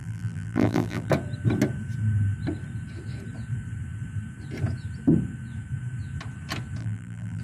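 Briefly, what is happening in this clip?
Scattered light clicks and knocks of metal parts and hand tools being handled on a combine harvester's gear case, over a low background hum.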